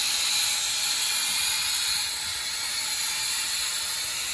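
Narrow-gauge steam locomotive giving off a steady hiss of steam, with steam jetting from its open cylinder cocks as it starts to pull away.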